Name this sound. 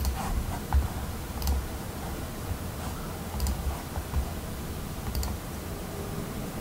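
computer mouse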